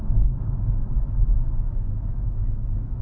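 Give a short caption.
Low, steady rumble of a car's engine and tyres at a slow town speed of about 20 mph, heard inside the cabin through a dashboard camera's microphone.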